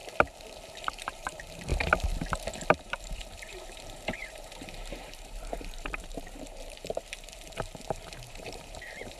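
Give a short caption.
Underwater sound picked up by a GoPro Hero3+ Black inside its waterproof housing.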